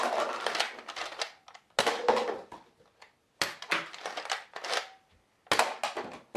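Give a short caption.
Nerf blaster shots knocking down stacked plastic cups.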